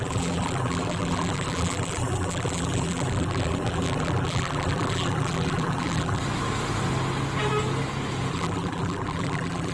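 Diesel engine of a Mercedes-Benz OH 1526 coach running at low speed as the bus manoeuvres slowly, a steady low drone. There is a short higher-pitched sound about seven seconds in.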